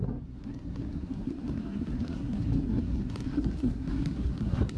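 Storm wind buffeting the microphone of a bike-mounted action camera, a loud steady rush, with scattered clicks and rattles from the mountain bike rolling over a gravel track.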